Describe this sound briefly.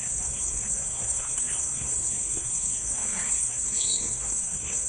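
Steady high-pitched buzz of an insect chorus, with a few short falling chirps over it.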